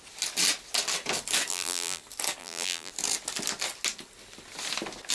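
Taped paper stencil being peeled off a painted plywood sheet: a quick, uneven run of short ripping and crackling sounds.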